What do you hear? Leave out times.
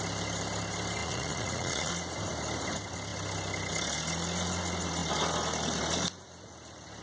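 Ford 8N tractor's four-cylinder gasoline engine running steadily while pulling a roped-up rose bush out of the ground, its pitch rising and falling a few times.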